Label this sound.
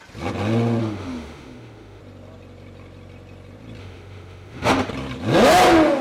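car exhaust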